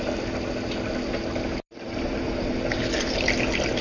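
Marinated chicken sizzling in melted butter in a steel pot: a steady hiss over a low hum, with a brief dropout about two seconds in and sharper crackling from about three seconds.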